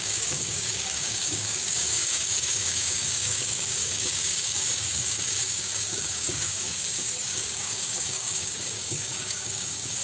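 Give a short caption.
Sliced onion and green and red bell pepper sizzling in a frying pan as they are stir-fried, a silicone spatula stirring and turning them.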